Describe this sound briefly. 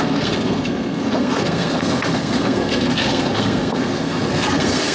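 Sailboat under way: water rushing along the hull and wind buffeting the microphone, with scattered small clicks and knocks.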